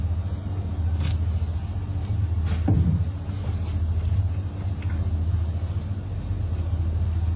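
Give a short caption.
Steady low machine hum with scattered knocks and clicks from a knife and fish being handled on a plastic cutting board.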